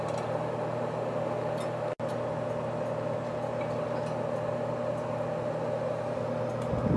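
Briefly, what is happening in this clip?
Whitfield pellet stove's blower running steadily on high.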